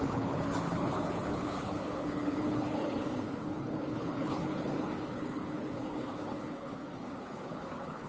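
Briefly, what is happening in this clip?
A large tour coach's diesel engine running as it rounds the bend and passes close, over steady road noise from passing motorbikes.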